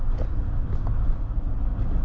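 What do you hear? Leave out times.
A London double-decker bus in motion, heard from its upper deck: a steady low engine rumble with road noise and body rattles.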